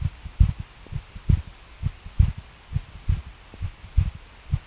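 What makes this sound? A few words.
heartbeat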